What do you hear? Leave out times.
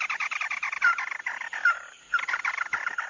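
Male and female crakes (tikusan mata merah) calling on a repeating lure recording.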